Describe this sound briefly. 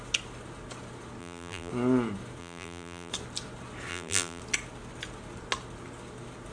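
Close-miked eating sounds of a person biting and chewing corn on the cob: scattered wet smacks and sharp mouth clicks.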